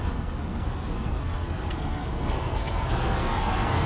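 Steady road traffic noise: the continuous rumble of cars on a city street, with no single event standing out.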